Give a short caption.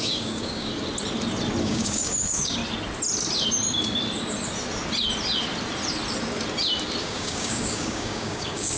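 Small garden birds chirping and calling: many short high chirps, scattered irregularly throughout, over a steady low background hum.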